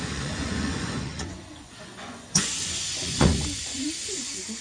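Train's sliding passenger doors closing: a sharp click about two and a half seconds in, then a heavy thud a second later, the loudest sound here. Before them a low rumble dies down about one and a half seconds in.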